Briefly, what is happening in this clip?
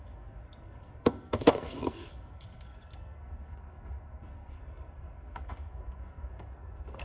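Small metal clicks and clinks as the steel parts of a retrieval tool and its guard body are handled and fitted by hand.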